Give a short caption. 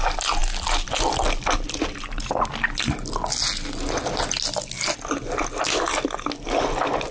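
Close-up crunching and chewing of crisp Korean fried food (twigim), with dense crackles and bites throughout.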